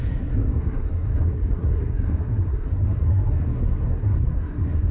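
Steady low road rumble inside the cabin of a Hyundai SUV driving on the freeway.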